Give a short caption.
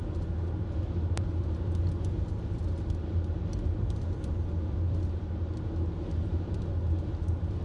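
Steady low rumble of a car driving, heard from inside the cabin: road and engine noise at an even level with no change in speed.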